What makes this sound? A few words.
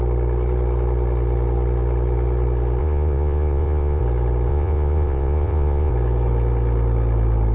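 car engine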